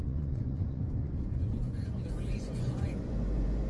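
Car cabin noise while driving: a steady low rumble of engine and road. About three seconds in it changes to a smoother, steadier low hum.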